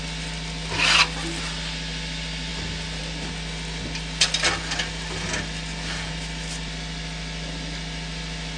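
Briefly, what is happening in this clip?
Liquid nitrogen semen storage tank being opened: four short scraping, knocking strokes of the neck plug and lid being handled, over a steady low hum.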